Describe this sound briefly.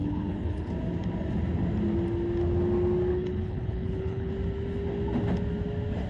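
Electric train running, its motor whine climbing slowly in pitch over a steady rumble as the train gathers speed.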